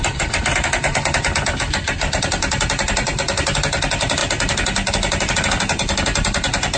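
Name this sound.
crank ratchet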